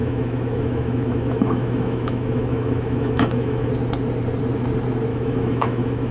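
Small clicks and taps of fingers handling the parts of a Dinky 131 E-Type Jaguar 2+2 diecast toy car. One sharp click stands out about three seconds in, with a lighter one near the end, over a steady low hum.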